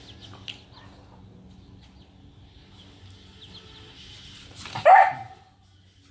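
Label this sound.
dog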